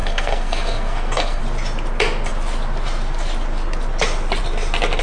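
Soft rice-flour dough being mixed with a little oil in a steel bowl, giving a few scattered light clicks and taps over a steady low hum.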